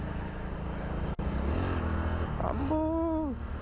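Hero Splendor motorcycle's small single-cylinder engine running steadily while riding, with wind noise over it and a short voiced sound from the rider about three seconds in.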